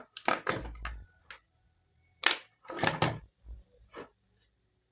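Hands working a PVC-insulated power-cord wire, stripping it on a tabletop: a few short bursts of scraping, rubbing and knocking, separated by quiet gaps.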